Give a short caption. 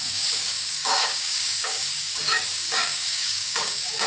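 Shrimp and sliced onions sizzling in hot oil in a ceramic-lined frying pan, with a spatula scraping and knocking against the pan as they are stirred.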